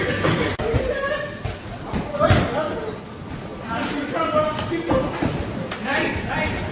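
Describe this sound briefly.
Men calling out and shouting to each other during a game of human table football, with a few sharp thuds among the voices.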